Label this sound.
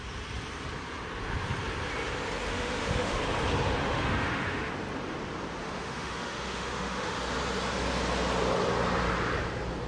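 vehicle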